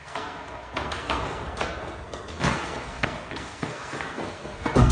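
Footsteps of people running down a staircase: a quick, irregular run of thuds on the steps, with one heavy thump about five seconds in.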